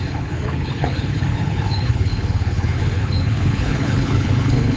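A low, rough, steady motor-like rumble that grows slightly louder toward the end, with a few faint short high peeps over it.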